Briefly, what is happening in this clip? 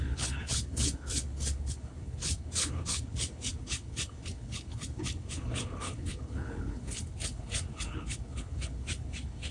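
Merkur 39c slant-bar safety razor scraping through lathered stubble on the upper lip in many short, quick strokes, faint.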